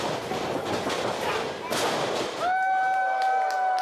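Wrestling ring action: a rapid run of knocks and slaps as bodies and feet hit the ring canvas, with one loud impact about two seconds in as a wrestler is taken down. A little later a long, steady, high-pitched held call or tone starts and carries on.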